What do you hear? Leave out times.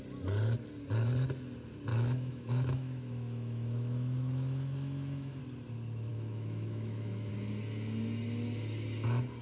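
Diesel Dodge Ram pickup engine held at steady high revs, blowing black smoke.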